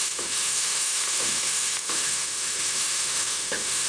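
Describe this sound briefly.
Chopped onion hitting hot olive oil in a stainless steel pot.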